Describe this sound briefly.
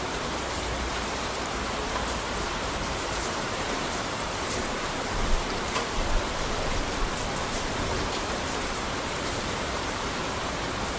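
Steady rain falling.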